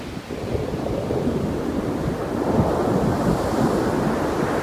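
Ocean surf breaking and washing up a sandy beach, growing louder about a second in, with wind buffeting the microphone.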